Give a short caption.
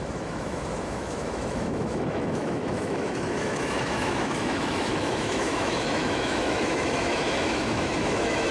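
CSX freight train of empty trash-container flatcars passing close by, led by a GE ES40DC locomotive.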